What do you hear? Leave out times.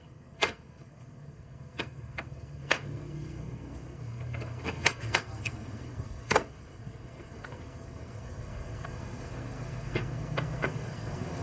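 Hammer driving nails into a softwood frame: sharp, irregular strikes, some in quick groups, over a steady low hum.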